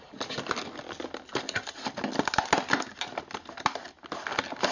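A cardboard toy box being opened and its card-backed plastic blister pack slid out: a continuous run of rustling, crinkling and scraping, dotted with small clicks.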